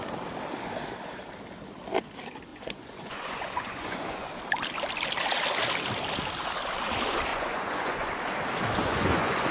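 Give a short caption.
Sea waves washing on the shore, rising and falling, with wind on the microphone and a few sharp knocks.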